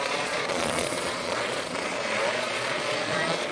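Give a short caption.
Several small racing motorcycles running hard past the spectators, their engines revving up and dropping back again and again with each gear change, the rising and falling engine notes overlapping as bikes pass.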